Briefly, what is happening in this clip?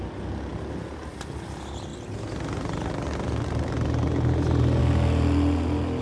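Racing go-kart engines running as several karts lap the track, rising and falling in pitch and swelling louder several times as karts pass close.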